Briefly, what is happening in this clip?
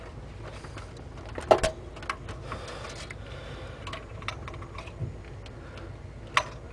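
Irregular clicks and knocks as an LGA775 CPU cooler's plastic push-pins are pressed into the motherboard and fiddled with inside a steel PC case, corner by corner.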